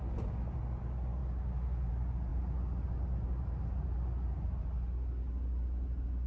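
Steady cabin noise of a 1996 Mitsubishi Challenger cruising at highway speed: the 2.8 L 4M40 turbo-diesel droning under a deep low rumble of road and tyre noise.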